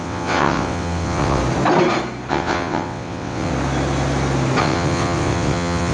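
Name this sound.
hydraulic breaker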